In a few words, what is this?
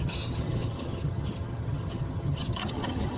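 power drill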